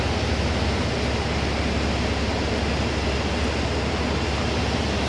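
Steady road and wind noise from inside a moving vehicle: an even rushing hiss over a low rumble, with no change in pace.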